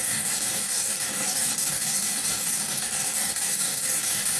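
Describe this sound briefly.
Wilesco live-steam model engine running, a steady loud hiss of steam with a light mechanical rattle.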